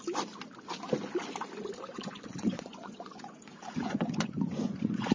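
Water trickling and splashing, with scattered knocks and rustles of a fish trap and rope being handled in a boat.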